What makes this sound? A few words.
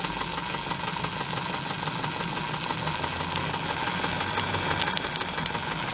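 steam engine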